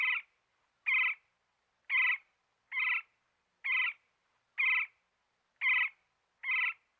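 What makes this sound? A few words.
woodpecker chick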